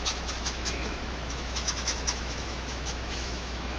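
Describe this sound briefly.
Nylon flat paintbrush scrubbing and dabbing acrylic paint onto a stretched canvas.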